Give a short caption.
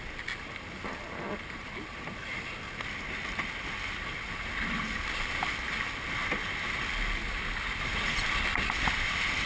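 Water rushing and splashing past a small sailboat's hull under way, with wind.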